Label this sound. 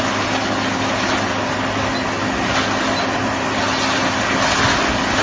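baler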